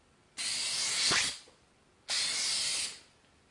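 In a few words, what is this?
spray can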